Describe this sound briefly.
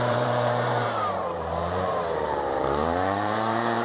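Small two-stroke engine of a backpack blower running steadily at high speed.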